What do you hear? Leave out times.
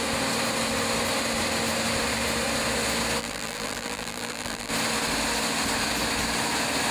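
John Deere combine harvester working a grain field.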